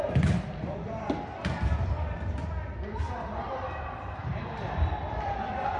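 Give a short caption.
Soccer ball impacts echoing in a large indoor field house.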